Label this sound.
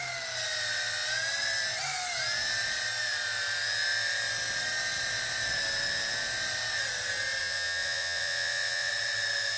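drone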